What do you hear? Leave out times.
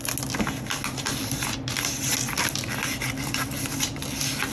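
Paper and stationery being handled while annotating a book: rustling, a few short swishes and tearing sounds, and many scattered light clicks and taps.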